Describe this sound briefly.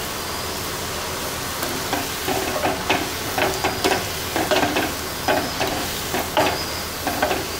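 Gulab jamun dough balls deep-frying in hot oil.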